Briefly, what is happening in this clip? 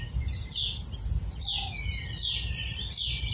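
Small birds chirping, faint.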